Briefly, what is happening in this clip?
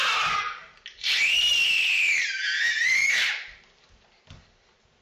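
Toddler squealing with delight: two loud, high-pitched squeals.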